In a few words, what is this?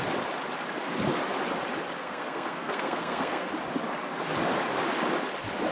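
water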